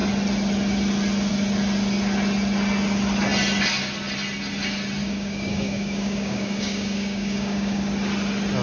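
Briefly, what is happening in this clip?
Hydraulic pump unit of a CNC hydraulic plate rolling machine running with a steady hum, over workshop machinery noise.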